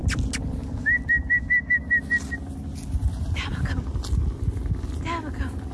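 A person whistling a quick run of about seven short, high, slightly rising notes, calling the puppy, followed by two brief high-pitched vocal calls, over a steady low rumble.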